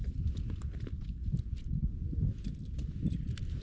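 Wind buffeting the microphone as an uneven low rumble, with scattered light clicks and knocks throughout.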